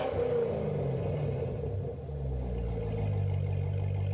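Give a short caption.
2005 Chevrolet Corvette's LS2 V8 through aftermarket clone Super 10 chambered mufflers, idling and blipped repeatedly.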